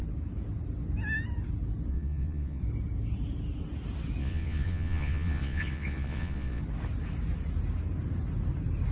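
Cat giving a short meow about half a second in, followed by a few fainter calls, over a steady low outdoor rumble.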